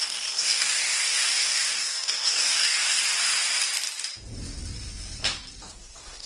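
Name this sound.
hiss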